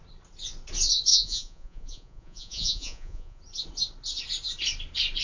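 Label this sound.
sparrow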